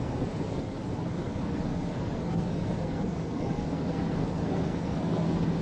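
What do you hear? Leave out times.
Cab noise of a 2023 Toyota Tundra TRD Pro driving a rutted dirt trail: a steady low drone from its twin-turbo V6 hybrid drivetrain over tyre rumble on the dirt.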